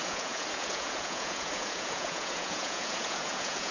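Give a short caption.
Fast-flowing river rapids running over rocks, a steady, even rush of water close to the microphone.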